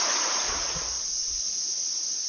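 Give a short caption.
Shallow river water running over stones, a steady rushing whose level shifts at several points.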